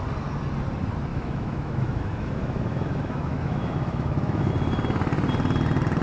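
Motorcycle engine running steadily while riding through town traffic, heard from on the moving bike as a dense low rumble mixed with road and wind noise. It grows a little louder about four seconds in.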